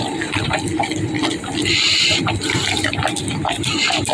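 A puppy eating beef stew from a bowl: wet chewing and lapping with many quick clicks, a little louder for a moment about two seconds in.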